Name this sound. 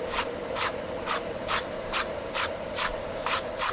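paintbrush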